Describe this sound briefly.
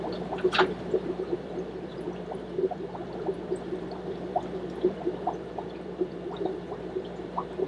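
Aquarium water trickling and bubbling from many air-driven tanks, over a steady low hum, with scattered small drips and light clicks.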